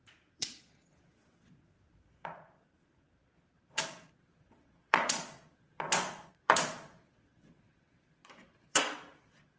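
Magnetic metal balls clicking as they snap together into a chain and tap down on a cardboard game board: about ten sharp, separate clicks at an uneven pace, several in quick succession in the middle.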